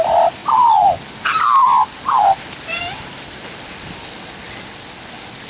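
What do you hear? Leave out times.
Australian magpies calling.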